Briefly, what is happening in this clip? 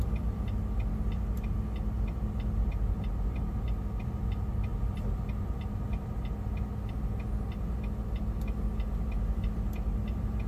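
Steady engine and road rumble inside a semi-truck cab driving on a snowy highway, with a fast, even light ticking running over it.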